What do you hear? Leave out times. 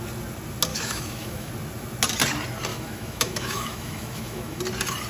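A metal utensil clinking and scraping against a pot or pan.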